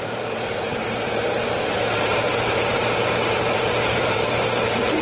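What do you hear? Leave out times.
Bissell CleanView Swivel Pet bagless upright vacuum running on a rug, a steady rushing hum of suction.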